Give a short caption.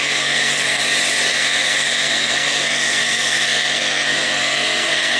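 BigBoi WashR detailer pressure washer's motor and pump running with a steady whine, the snow foam gun hissing as it sprays foam.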